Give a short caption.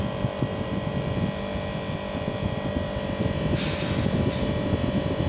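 Outdoor condensing unit of a Panasonic inverter air conditioner running under load, drawing about 16 amps after its refrigerant charge. The condenser fan and compressor make a steady whirring hum with several steady tones.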